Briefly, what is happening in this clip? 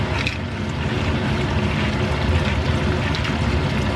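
Meat, peppers and tomatoes sizzling steadily in a nonstick frying pan.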